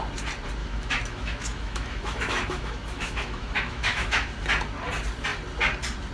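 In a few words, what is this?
hands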